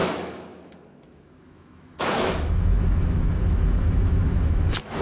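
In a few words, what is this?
pistol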